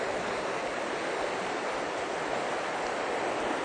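A fast river running high over a rocky bed: a steady rush of water.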